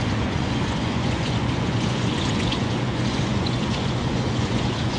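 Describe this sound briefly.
Steady low drone of a distant motorboat engine, with water lapping and small splashes at the lake's edge.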